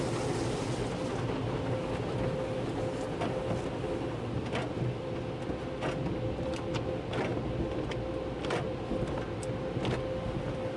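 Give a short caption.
Belanger tunnel car wash's soft-cloth brushes swishing and slapping over the car, heard from inside the cabin, with water spray hissing and a steady hum.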